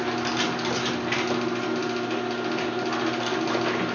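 Chamberlain-made chain-drive garage door opener (model 1245R) running on its test run after a gear and sprocket replacement, lifting the door: a steady motor hum with chain and trolley clicks and rattles over it.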